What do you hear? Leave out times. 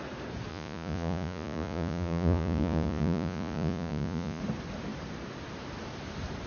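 Steady heavy rain with thunder rumbling at intervals.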